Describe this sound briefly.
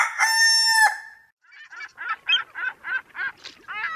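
A large flock of birds calling over one another in a dense, continuous chorus, opening with a short sharp call.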